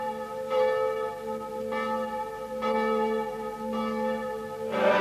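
A single church bell tolling, about one stroke a second, each stroke ringing on into the next. Near the end a choir starts singing over it.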